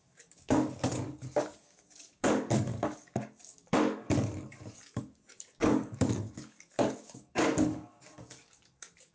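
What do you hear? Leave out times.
A bottle tossed again and again in bottle flips, landing or toppling on a wooden tabletop.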